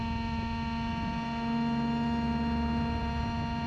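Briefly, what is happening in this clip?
Model tandem-rotor helicopter's motors and rotors running steadily in flight, a sustained whine of several even tones over a low rotor hum, swelling slightly a couple of times, heard through a camera mounted on the aircraft.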